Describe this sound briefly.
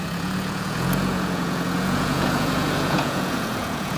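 JCB 3DX backhoe loader's diesel engine working under load as the machine pushes soil with its front bucket.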